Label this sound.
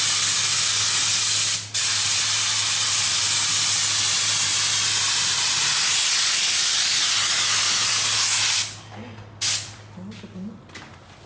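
spray gun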